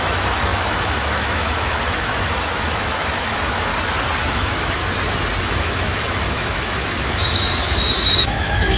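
Steady hiss with a low rumble: street-stall background noise, with no clear separate strokes.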